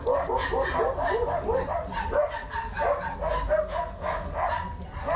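Husky puppies yipping and whining: a rapid run of short, pitched calls, several a second, overlapping one another.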